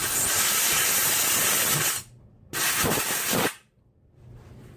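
Compressed-air blow gun blowing out a drilled pin hole in a 6-71 blower rotor to clear the brake cleaner: two blasts of hiss, a long one of about two seconds and a shorter one of about a second.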